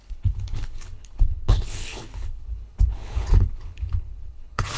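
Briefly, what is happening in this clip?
Foil-wrapped trading card packs being handled and unpacked from their box: irregular crinkling and tearing of the wrappers, with dull knocks of the packs and box on the table.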